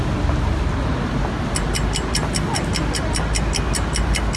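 Rapid, even ticking, about five ticks a second, starting a little under two seconds in and running about three seconds, over a steady hum of street traffic on a wet road.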